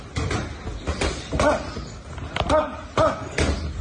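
Boxing gloves striking focus mitts in a series of sharp smacks, about seven punches thrown in quick combinations, some landing in fast pairs.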